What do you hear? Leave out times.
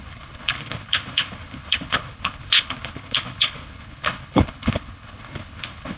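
Plastic arrow-key buttons on a printer's control panel clicking under a fingertip, pressed over and over to scroll through on-screen characters.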